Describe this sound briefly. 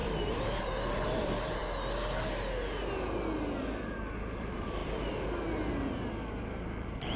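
Handheld electric paint sprayer (Penkiya-kun) running with a steady whine whose pitch dips and recovers again and again.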